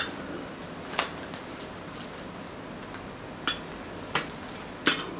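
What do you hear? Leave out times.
Wooden spoon clinking against small glass bowls while cubes of agar jelly are scooped out.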